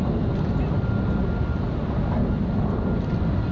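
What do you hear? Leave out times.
Steady low mechanical rumble of port machinery and ship engines, with faint steady whine tones and a few light clicks over it.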